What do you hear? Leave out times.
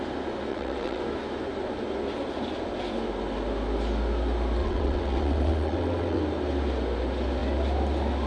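Interior of a LiAZ 6213.65 articulated city bus pulling away and driving.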